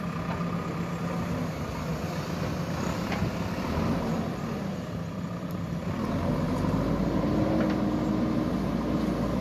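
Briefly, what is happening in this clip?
JCB 3DX Super backhoe loader's diesel engine running under working load.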